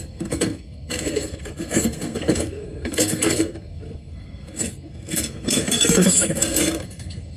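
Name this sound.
hand tools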